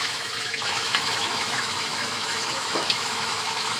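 Water running steadily over a piece of ice to melt it, with a few faint light clicks.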